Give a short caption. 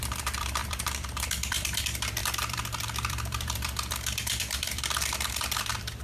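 A dropper bottle of Army Painter Speedpaint being shaken hard, giving a rapid, continuous clicking rattle of the paint and its contents.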